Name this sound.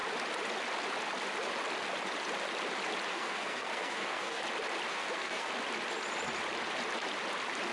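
stream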